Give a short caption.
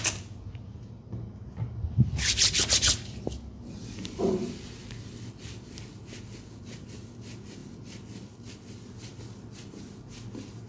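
Hands rubbing and kneading shoulders through a cloth cape during a massage.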